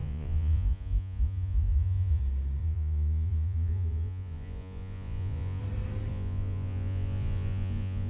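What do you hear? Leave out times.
City bus engine and cabin rumble heard from inside the moving bus.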